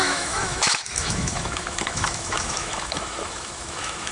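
Airsoft gun firing: one sharp, loud shot just before a second in, followed by a few fainter clicks.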